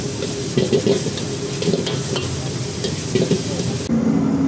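Minced meat with chili and basil sizzling in a hot wok while a metal ladle stirs it, with scrapes and clicks of the ladle against the pan. About four seconds in the sizzle cuts off and a steady low hum takes over.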